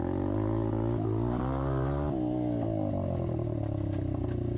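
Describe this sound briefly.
Honda CRF150F four-stroke single-cylinder dirt bike engine, exhaust with the stock baffle removed, ridden hard.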